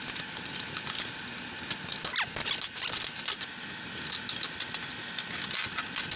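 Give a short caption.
Hand-held sheet metal shears snipping through thin sheet metal: irregular crisp clicks and crunches of the blades with the sheet rattling, a few snips sharper and louder than the rest.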